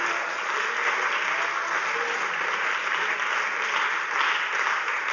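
Crowd applauding, a steady mass of clapping.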